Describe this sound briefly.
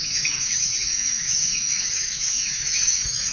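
Insects chirping in a steady, high-pitched trill.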